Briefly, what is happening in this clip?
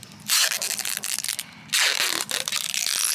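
Brown packing tape being pulled off its roll and wound tightly around a grafted olive stump.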